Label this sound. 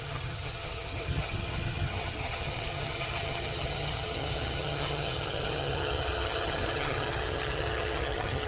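model train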